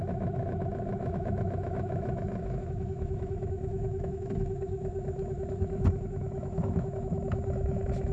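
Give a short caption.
Small boat's outboard motor running steadily at cruising speed, with an even drone and a low rumble.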